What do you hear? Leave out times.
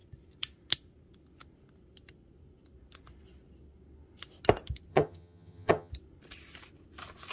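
Stickers being peeled from their backing sheet and pressed onto a glass soap dispenser: crackly peeling and paper rustling in bursts.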